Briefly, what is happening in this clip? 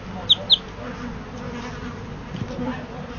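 A faint steady buzzing hum with brief high peeps from young chicks now and then.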